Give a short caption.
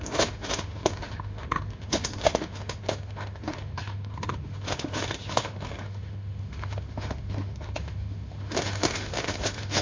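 A dog crunching dry kibble from a stainless steel bowl: a fast, uneven run of sharp crunches and clicks.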